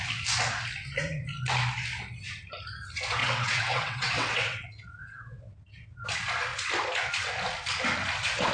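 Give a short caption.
A baby splashing the water in a plastic tub with its hands.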